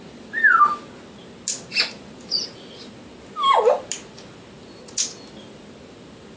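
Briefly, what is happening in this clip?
African grey parrot vocalizing in a string of short sounds.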